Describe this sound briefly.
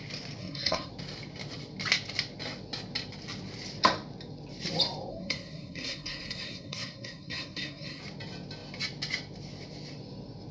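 Stainless steel pots knocking and scraping against each other as cooked white rice is tipped and shaken out of one into a large stockpot.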